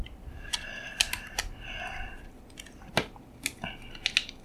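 Casing of an iRiver iHP-120 mp3 player being pressed and fitted shut by hand over a new battery: faint rubbing, with a handful of sharp small clicks at irregular moments.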